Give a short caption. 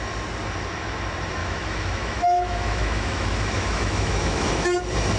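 Freight train running through a station.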